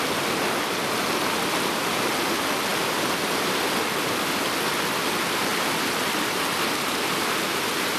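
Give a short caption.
A small, clear mountain river rushing and splashing over boulders in a steady, unbroken stream of water noise.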